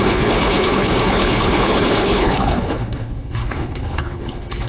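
Domestic electric sewing machine stitching at a steady speed, a long basting stitch, as its fast even chatter runs for about three seconds, then slows and stops.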